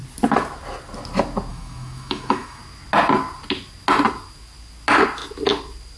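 Small nail polish bottles clicking and knocking against each other and the tabletop as they are searched through: about ten separate knocks at uneven intervals, some with a brief glassy ring.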